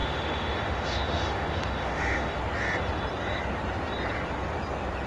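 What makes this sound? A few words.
bird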